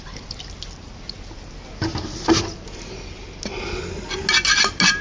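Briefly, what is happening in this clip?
A kitchen utensil stirring fast in a bowl or pot.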